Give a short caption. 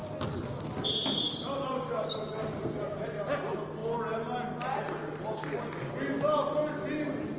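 Basketball game sounds echoing in a gym: a ball bouncing on the court and players' footfalls, under steady talking and calling from players and spectators.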